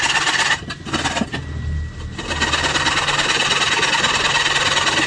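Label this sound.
power tool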